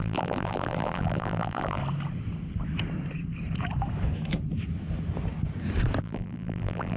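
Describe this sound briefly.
Choppy bay water sloshing and splashing right at the microphone as a fish is scooped into a landing net, with a few sharper splashes along the way.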